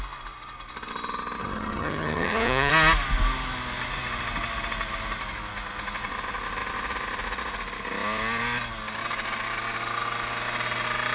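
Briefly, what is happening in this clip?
Yamaha YZ125's two-stroke single-cylinder engine heard from on board while riding, its revs climbing and dropping back several times with the throttle.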